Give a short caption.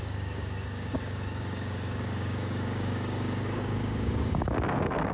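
Bajaj Pulsar 220F motorcycle's single-cylinder engine running under way on a winding hill road.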